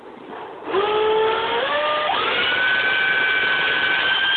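Cordless drill/driver motor whining as it backs out a woofer mounting screw. The whine starts about a second in, steps up in pitch twice, then holds steady until it stops at the end.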